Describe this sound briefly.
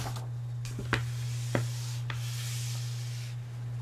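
Paper pages of a book being turned close to a binaural microphone: two soft sliding rustles, with a few sharp paper crackles between them.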